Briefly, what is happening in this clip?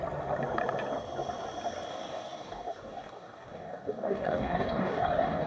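Scuba diver breathing through a regulator underwater.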